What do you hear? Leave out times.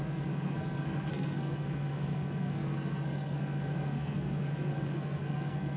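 Steady cabin drone of an Airbus A319 taxiing: a low hum from the engines at taxi power, with several steady tones above it.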